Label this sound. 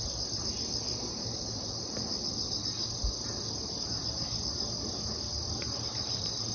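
cricket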